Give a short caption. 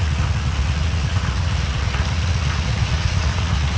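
Wind buffeting the microphone.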